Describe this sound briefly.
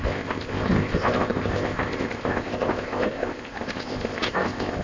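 E-mountain bike riding down a rough dirt trail: tyres rolling and crunching over the ground, with the chain and frame rattling and knocking over bumps.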